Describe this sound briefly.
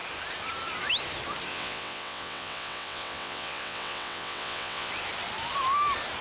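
Outdoor ambience.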